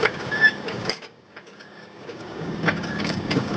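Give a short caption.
Steady running and road noise of a car heard from under its front suspension.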